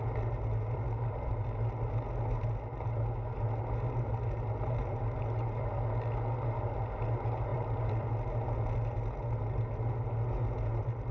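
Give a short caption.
Steady low rumble of wind and road noise picked up by a handlebar-mounted GoPro Hero 4 while the bicycle rolls along a paved path.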